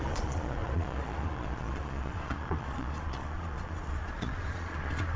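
Scattered light clicks and taps of wires and plastic and metal parts of an opened fan heater being handled, a few times, over a steady low hum.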